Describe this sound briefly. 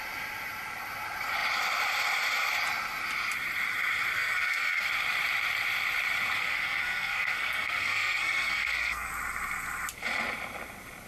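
Roffie N600 white noise machine playing its built-in nature sound presets through its small speaker.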